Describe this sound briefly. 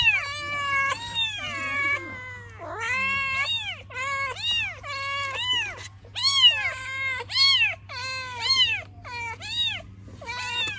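A young kitten meowing over and over in high, thin, wailing cries, the distress calls of a kitten left without its mother.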